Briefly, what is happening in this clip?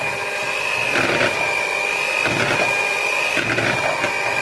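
Philips electric hand mixer running at medium speed with a steady motor whine, its beaters working egg into thick choux pastry dough in a plastic bowl, with irregular knocks throughout.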